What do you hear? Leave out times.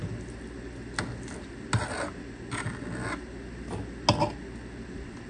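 Kitchen handling noises: a few short scrapes and knocks.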